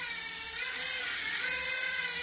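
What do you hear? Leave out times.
Eachine E015 toy quadcopter's small motors and propellers whining while driving it as a boat across water.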